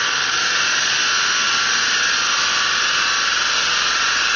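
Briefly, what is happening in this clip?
Loud, steady rush of a large dyno cooling fan blowing on an Audi A4 1.9 TDI strapped to a chassis dyno.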